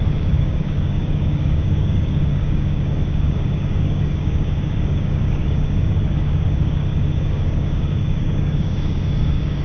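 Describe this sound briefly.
A steady, low mechanical rumble with a constant hum, unchanging throughout.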